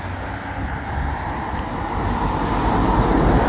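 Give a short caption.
A road vehicle passing on wet asphalt: its tyre and engine noise swells up, peaks mid-way and fades away.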